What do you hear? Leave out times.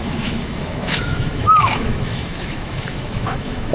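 Steady high insect chorus in dry forest.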